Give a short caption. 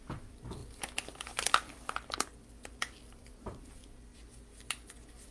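Plastic wrapping crinkling and rustling in someone's hands.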